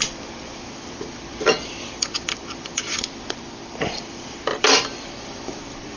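Scattered light metal clicks and clinks as a piston and its wrist pin are handled onto a connecting rod between the cylinder studs of a Honda CB350F four-cylinder engine, with one louder clink about five seconds in.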